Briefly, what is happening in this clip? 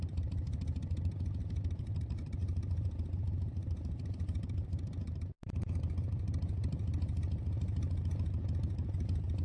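Motorcycle engine running steadily with a deep, even low hum.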